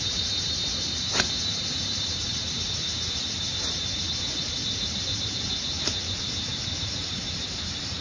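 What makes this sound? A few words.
insects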